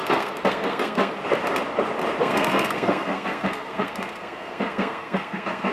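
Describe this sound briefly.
Keikyu New 1000 series electric train heard from inside the carriage while running.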